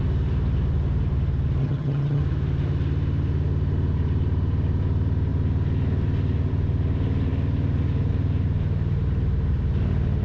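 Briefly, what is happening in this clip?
Harley-Davidson Milwaukee-Eight 114 V-twin running through a Vance & Hines Power Duals header and Cobra Neighbor Hater slip-on mufflers, pulling the bike along at a fairly steady cruise. The exhaust note shifts a little in pitch.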